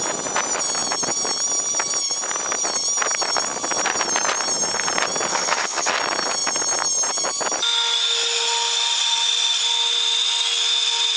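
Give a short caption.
Corded electric sander whining and grinding against a hard osage orange (hedge wood) walking stick.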